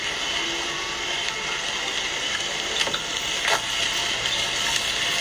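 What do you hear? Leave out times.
Outdoor street background noise, a steady hiss with a few faint clicks and knocks.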